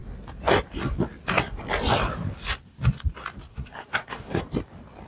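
Sushi being rolled by hand in a rolling mat: irregular rubbing, scraping and light clicks, with a louder rustle about one and a half seconds in.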